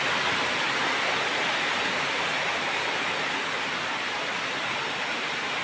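Pot of vegetable soup at a rolling boil: a steady, dense bubbling hiss.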